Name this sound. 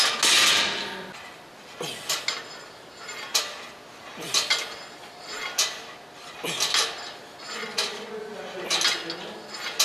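clicking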